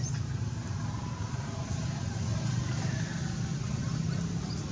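Steady low motor rumble, like an engine idling, with faint voices in the background.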